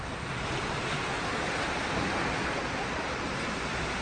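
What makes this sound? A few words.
ocean surf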